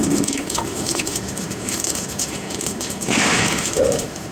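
Water from a statue fountain falling into its basin, with many small dripping and splashing sounds. About three seconds in, a short loud rush of noise.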